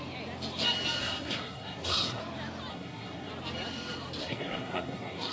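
Road traffic from cars passing on a busy street, over a steady low hum, with indistinct voices of people close by and a few short knocks.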